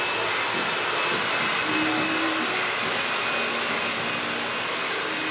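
Hair dryers running steadily: a constant rushing of air with a thin high whine.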